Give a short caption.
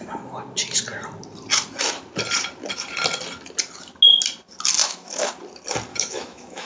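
Close-miked ASMR mouth and eating sounds.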